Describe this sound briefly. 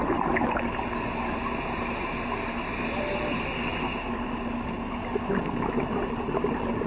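Underwater scuba breathing heard through a camera's waterproof housing: exhaled air bubbling from a regulator.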